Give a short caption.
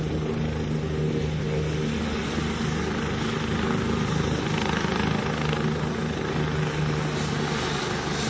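Helicopter descending and settling onto its skids, rotor and engine running loud and steady, with a thin high whine that slowly drops in pitch.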